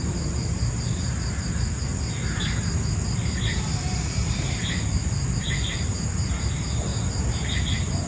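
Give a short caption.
Crickets and other insects calling together: a steady high-pitched drone with a fast pulsing trill beneath it and a few scattered chirps.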